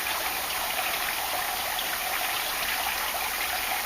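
Steady, even rushing noise with no breaks or changes.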